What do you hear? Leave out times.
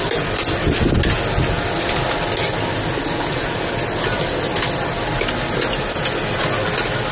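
Metal forks and spoons clicking and scraping against ceramic plates as two people eat: scattered light clicks.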